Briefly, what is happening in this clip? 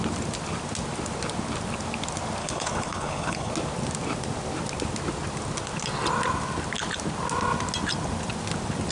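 Close-miked chewing and wet mouth sounds of a man eating beef chow mein noodles, with a fork clicking and scraping on the plate.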